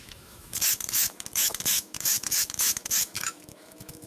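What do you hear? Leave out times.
Ratchet wrench loosening the cam cap bolts on a Ford 3.5L EcoBoost V6 cylinder head.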